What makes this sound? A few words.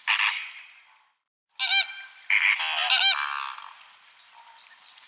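animal call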